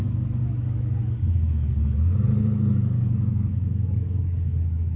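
A nearby engine running, a steady low rumble that rises briefly about two seconds in.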